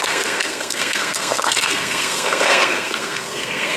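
Irregular small clicks and light splashes of water as an Eastern painted turtle paddles and scrabbles in a shallow plastic bucket.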